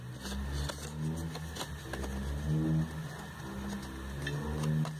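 A faint voice in the background with a low steady hum, and a few light clicks as a small perfume box is handled.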